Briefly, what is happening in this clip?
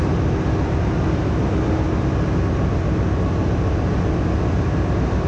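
Steady engine-room machinery hum with a low drone and a few constant tones, heard inside the crankcase of a ship's main engine that is stopped for inspection, so the sound comes from the other machinery still running in the engine room.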